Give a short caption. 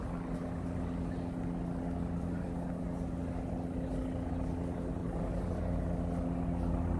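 A steady engine drone with a few held low tones.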